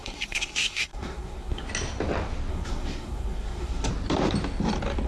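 Metal hand tools clinking and clattering as they are picked up and sorted: a quick run of sharp clinks in the first second, then a few more knocks and rattles later.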